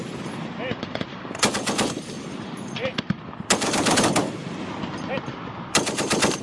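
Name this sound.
machine gun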